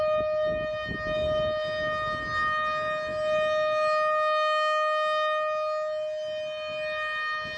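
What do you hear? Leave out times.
American Signal RM-130 single-tone rotating siren sounding a steady full-alert tone. The pitch stays level while the loudness swells and fades as the horn turns.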